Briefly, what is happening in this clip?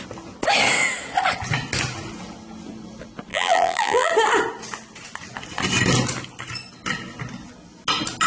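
People laughing in several separate outbursts, with a plate and cutlery clattering against a table.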